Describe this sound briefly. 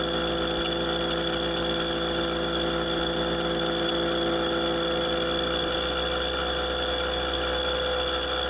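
Pressure washer running steadily as it sprays, a constant machine hum with spray noise.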